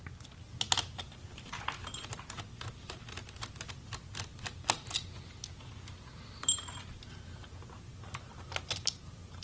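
Small Phillips screwdriver backing out the fan-assembly screws of an Acer Aspire 5 laptop, with irregular light clicks and taps of the bit, the screws and the plastic chassis. There is a sharper metallic click with a brief ring about six and a half seconds in.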